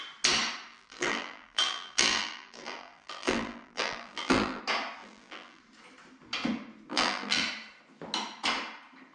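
Steel frame of an adjustable weight bench clanking as its pull-lever pin is worked and the backrest is lowered notch by notch from upright to flat. It is a steady run of sharp metal knocks, about two a second, some of them ringing briefly.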